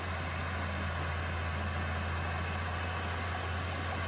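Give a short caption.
Diesel engine of a Komatsu D31P crawler bulldozer running steadily with a deep, even drone that dips slightly in level a few times.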